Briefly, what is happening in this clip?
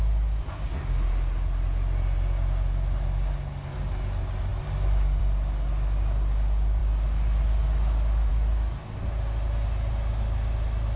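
Heavy truck's diesel engine heard from inside the cab of a loaded MAN TGX 470 (12.4-litre straight-six): a deep, low drone that drops and picks up again several times while driving.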